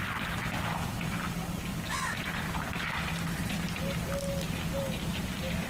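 Low steady hum of a diesel locomotive's engine as it moves slowly, with birds calling over it: a harsh call about two seconds in, and short chirps and whistles throughout.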